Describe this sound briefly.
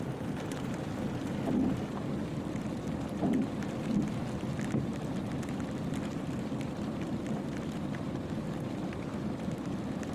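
Freezing rain and sleet falling steadily, a continuous hiss of precipitation on icy ground, with a scattering of short, sharp louder taps from pellets or drops striking close by.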